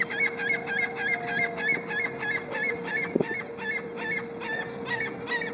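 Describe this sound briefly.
Ring-billed gull giving its long call.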